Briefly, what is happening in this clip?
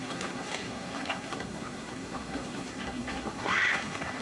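Ducks on the lake quacking faintly in short calls.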